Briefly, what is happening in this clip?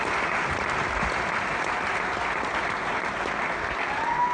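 Audience applauding, with cheers and a couple of whistles on top.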